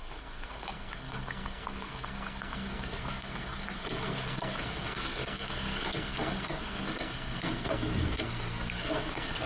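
Battered potato pieces deep-frying in hot oil: a steady sizzle with sharp pops and crackles that come thicker from about three and a half seconds in.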